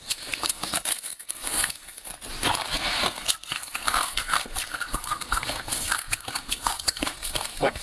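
Close-miked eating: bites, crunching and chewing with wet mouth smacks, a dense run of crackly clicks with a brief lull about a second in.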